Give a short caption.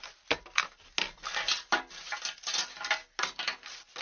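Thin plastic carrier bag rustling and crinkling as PVC pipe fittings are pulled out of it, with several sharp plastic knocks as the fittings are set down on the workbench.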